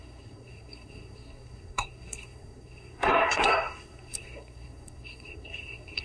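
Glass bowls and utensils clinking while gram flour is added to a glass mixing bowl: one sharp tap about one and a half seconds in, then a louder double clink a little past the middle.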